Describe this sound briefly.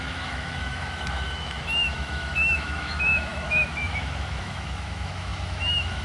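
Distant excavator engines humming under short bird chirps.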